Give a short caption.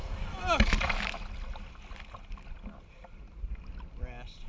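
Wind buffeting the microphone and water rushing past a kiteboard as it rides across the lake, with a few short wordless voice-like glides.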